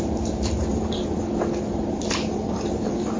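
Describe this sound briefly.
Close-up eating sounds of roasted Cornish hen: chewing and a few short wet mouth clicks and smacks as the meat is pulled apart by hand and bitten. A faint steady hum runs underneath.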